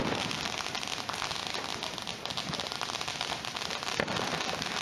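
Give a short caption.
Fireworks crackling rapidly and continuously: a dense run of small pops.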